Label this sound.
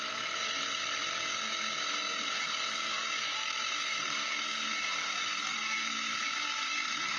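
milling machine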